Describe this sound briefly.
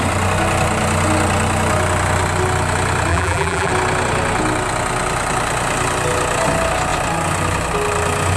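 Swaraj 963 FE tractor engine driving a Dasmesh 4x4 combine harvester, running steadily with a constant low drone.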